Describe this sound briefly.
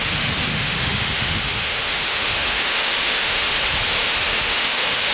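Waterfall running: the steady, hissing rush of a tall cascade of water falling down a rock cliff.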